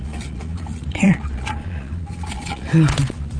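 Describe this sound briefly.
Small, scattered clicks and scratches of a baby chinchilla's feet moving on the steel pan of a kitchen scale, over a low steady hum.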